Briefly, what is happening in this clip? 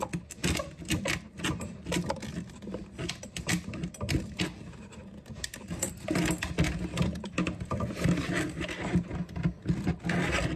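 Pipe cutter being worked around a water pipe, with a dense run of metal scraping and clicking as it is turned.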